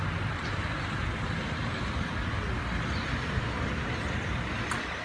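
Steady city traffic noise, an even low hum of road vehicles with no distinct events.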